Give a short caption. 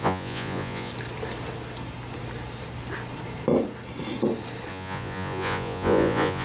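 Hand mixing water into a heap of cornstarch in a plastic bowl: soft scraping and squishing.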